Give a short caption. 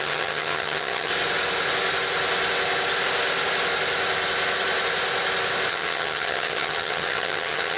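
Nissan Micra K11's four-cylinder petrol engine running on newly fitted homemade copper-core HT leads.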